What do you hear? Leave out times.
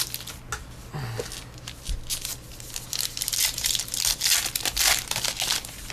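Trading card packs being torn open and their wrappers crinkled.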